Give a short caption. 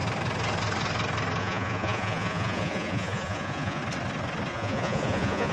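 Diesel farm tractor engine running steadily under load, with a rough, knocking note.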